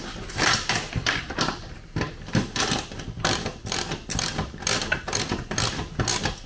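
Ratchet spanner clicking in short runs of quick clicks as it runs a nylon-insert lock nut down a bolt.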